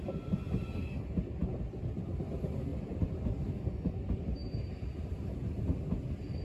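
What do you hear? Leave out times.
Deutsche Bahn ICE train slowing along the platform.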